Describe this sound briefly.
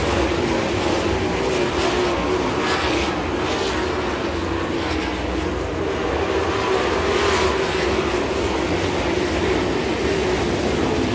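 Winged dirt-track sprint cars racing, their V8 engines running in a steady, unbroken drone that swells and eases a little as the cars come round.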